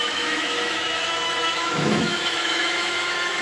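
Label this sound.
lift motor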